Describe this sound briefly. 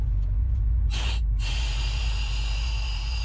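Steady hiss of oxygen flowing from a firefighter's mask held to a smoke-affected cat's face.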